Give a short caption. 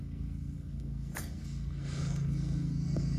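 A golf club striking the ball on a chip shot.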